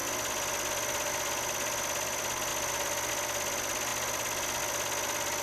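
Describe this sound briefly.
A steady mechanical hum with hiss and no change.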